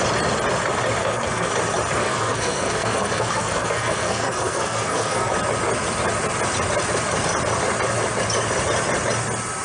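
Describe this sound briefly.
Laurini Muletrax 2500 crawler carrier's diesel engine running loudly as the machine drives on its tracks.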